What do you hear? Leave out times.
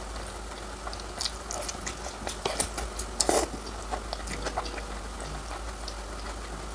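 A person eating a curry-and-rice meal close to the microphone: soft chewing and small wet mouth clicks, with a few louder bursts of eating noise.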